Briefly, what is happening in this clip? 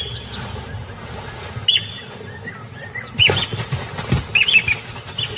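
Plovers giving loud, sharp, repeated calls as they attack a monitor lizard near their nest.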